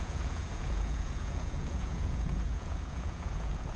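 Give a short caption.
Dacia Duster driving a rough dirt and gravel track, heard through a microphone mounted on the outside of the car: a steady heavy rumble of wind and road noise, with the crunch and scattered ticks of tyres over loose stones.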